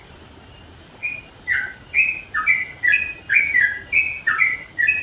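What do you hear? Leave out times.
Yellow-vented bulbul (trucukan) singing loudly, with long runs of quick, bubbly chattering notes and two short pauses.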